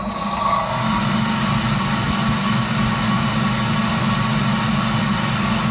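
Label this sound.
hot air station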